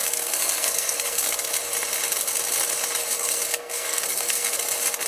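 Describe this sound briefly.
Stick-welding arc crackling and hissing steadily as an electrode burns at about 170 amps, drawing current through the copper-to-aluminium wire joint under test, with a steady tone underneath.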